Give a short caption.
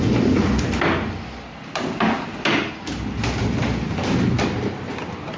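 Low rumbling handling noise with a series of sharp knocks and clunks.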